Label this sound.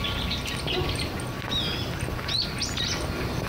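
bird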